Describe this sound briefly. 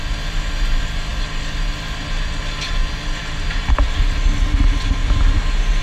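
Tractor engine running steadily under heavy load while pulling a ripper through hard clay, heard from outside the cab.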